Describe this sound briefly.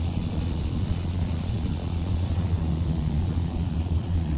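Insects droning in one steady high-pitched whine, with a low rumble underneath.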